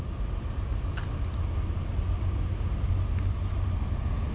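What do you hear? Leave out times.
Low rumble of an approaching freight train's three diesel-electric locomotives (a GE AC44C6M, an EMD SD70ACU and a GE ES44DC), still far down the line and slowly growing louder.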